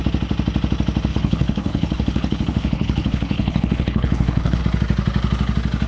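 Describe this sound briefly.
Honda CRF300L Rally's single-cylinder four-stroke engine idling through a MotoX aftermarket exhaust with its baffle removed.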